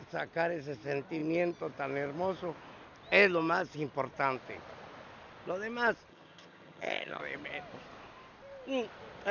C., Boulevard Turístico Bording, Progreso, Yuc., Mexique - Progresso - Armando
Progresso - Mexique
Sur la plage, quelques minutes avec Armando
Yucatán, México, 23 October 2021